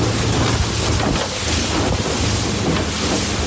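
Wind buffeting the microphone on a boat under way, with water rushing past the hull and a steady low engine hum beneath.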